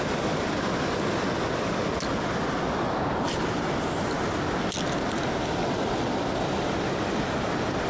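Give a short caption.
Steady rushing of fast river water over rocky shoals, mixed with wind on the microphone.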